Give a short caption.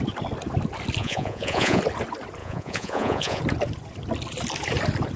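Wind buffeting the microphone on an open sea, with water sloshing around a small outrigger boat's hull in a few swells.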